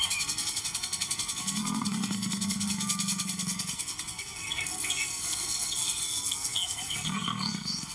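Male lion growling low twice: a long growl of about two seconds starting one and a half seconds in, and a shorter one near the end. Behind it are a steady high hiss and short bird-like chirps.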